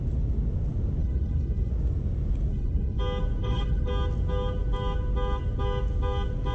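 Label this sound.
car alarm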